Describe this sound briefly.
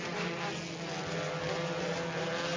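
A pack of compact-car race engines running hard around a paved oval, several pitches overlapping and sweeping up and down as the cars pass.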